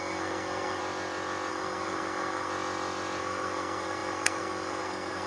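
Steady electrical hum of several constant tones, with two sharp clicks about a second apart in the second half.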